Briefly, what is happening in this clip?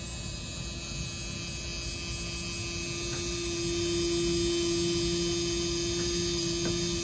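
Small electric motor spinning a scale model monoplane's propeller.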